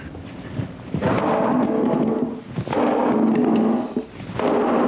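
A sledgehammer striking a carbon-fiber composite car body part three times, about a second and a half apart. Each blow rings on for about a second. The part holds up with only tiny scuffs.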